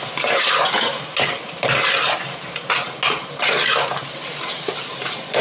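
Metal spoon scraping and knocking against a metal cooking pot in several strokes, stirring beef and masala for karahi gosht, with a sizzle of frying underneath.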